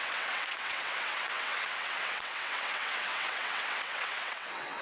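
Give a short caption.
Steady hissing night jungle ambience through a trail camera's microphone.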